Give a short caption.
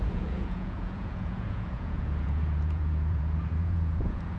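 A low engine drone.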